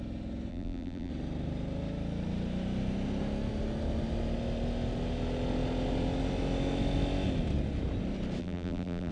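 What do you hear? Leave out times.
Motorcycle engine heard from onboard, with wind rushing over the microphone.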